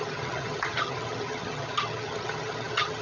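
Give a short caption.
Light clicks and taps of small plastic and metal model-kit parts being handled and fitted on a tabletop.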